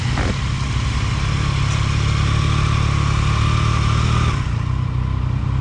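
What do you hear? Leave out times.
Yamaha XSR900's three-cylinder engine accelerating, its note rising through several gears with a drop in pitch at each shift.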